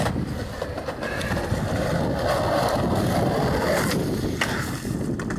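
Skateboard wheels rolling on rough asphalt, a steady rumble, with a few sharp clacks of the board, the plainest about four and a half seconds in.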